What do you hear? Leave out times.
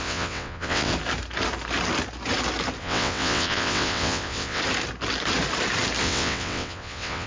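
Plastic mailer bag and wrapping crinkling and rustling as a package is handled and unwrapped, in irregular bursts.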